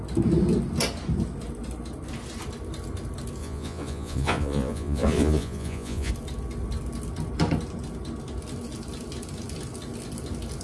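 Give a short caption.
Turkey meatballs browning in a pan with a faint, steady frying crackle.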